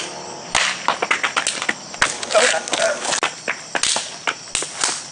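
A series of irregular sharp clicks and knocks, two or three a second, with a short vocal sound a little before the middle.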